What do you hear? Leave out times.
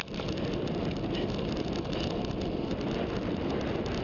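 Wind rushing over a handlebar-mounted camera's microphone on a road bike at racing speed.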